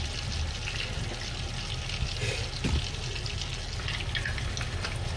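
Two beef steaks sizzling in hot oil in a nonstick frying pan: a steady hiss with fine crackles, and a soft knock about two and a half seconds in.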